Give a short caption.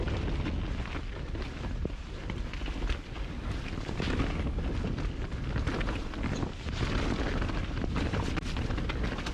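Mountain bike descending a wet dirt singletrack at speed: wind buffeting the microphone in a steady low rumble, with tyre noise over dirt and roots and frequent short rattles and knocks from the bike.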